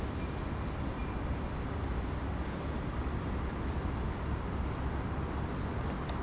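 Steady outdoor background: a continuous high-pitched whine over a low rumble, with a few faint ticks.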